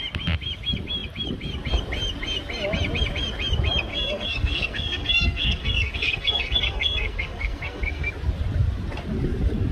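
Osprey calling: a fast run of repeated high, whistled chirps for about eight seconds, quickening and then breaking into a few spaced notes before stopping.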